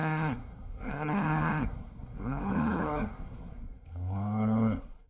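Cow mooing four times: three similar moos that rise and fall in pitch, then a deeper, longer moo that cuts off suddenly near the end.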